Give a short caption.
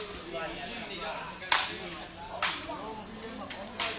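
A sepak takraw ball kicked back and forth in a rally.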